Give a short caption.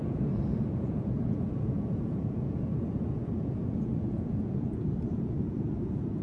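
Steady low rumble of airliner cabin noise in a Boeing 787-9, heard from an economy seat.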